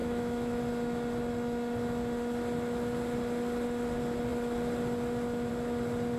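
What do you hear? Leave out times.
Electric motor and propeller of a Falcon Evo flying wing heard through its onboard camera, a steady drone that holds one pitch, over rough wind noise on the microphone.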